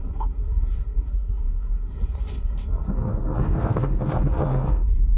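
Low, steady wind-like rumble across a barren stone landscape, with a louder rushing gust that swells about halfway through and stops suddenly about a second before the end. A few light clicks follow as the sand figure steps across the stones.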